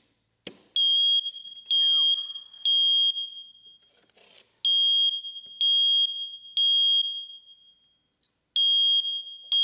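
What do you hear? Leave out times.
First Alert smoke detector's piezo horn sounding its alarm in the three-beep evacuation pattern.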